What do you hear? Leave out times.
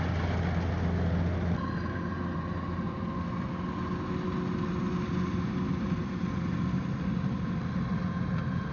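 Kubota DC93 combine harvester's diesel engine and threshing machinery running steadily under load as it cuts rice.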